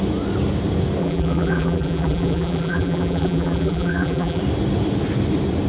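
Steady low rumble of distant city traffic. Over it, a bird gives a short rising-and-falling call four times, about once every second and a quarter, stopping about two-thirds of the way through.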